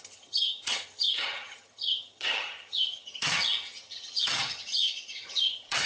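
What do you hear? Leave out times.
A meat cleaver chopping bone-in lamb on a wooden stump chopping block.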